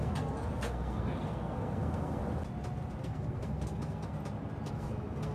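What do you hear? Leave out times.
Scania K360IB coach under way, heard from inside the cab.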